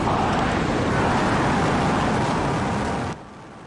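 Starship's Super Heavy booster firing its 33 Raptor engines at liftoff: a loud, steady rocket-engine noise that cuts off suddenly a little past three seconds in, leaving a much quieter hiss.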